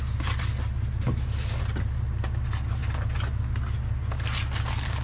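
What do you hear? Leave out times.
Cardboard box being opened and unpacked: flaps, plastic-bagged parts and foam inserts rustling and scraping, with scattered sharp knocks and clicks, over a steady low rumble.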